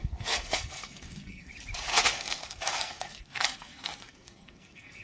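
Dry fallen leaves and seed husks crunching and rustling in irregular crackles as they are stirred and trodden on, loudest about two seconds in and thinning out near the end.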